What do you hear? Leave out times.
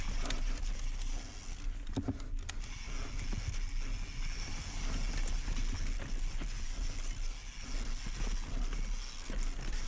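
Mountain bike descending a forest dirt trail at speed, heard from a handlebar-mounted camera.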